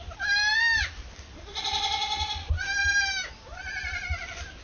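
Goats bleating: four calls in quick succession, each under a second long, some with a wavering, quavering pitch.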